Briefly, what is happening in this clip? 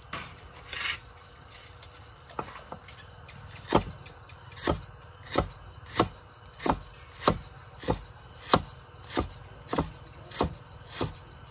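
Wet squelching as hands squeeze and turn raw rat meat in a ceramic dish.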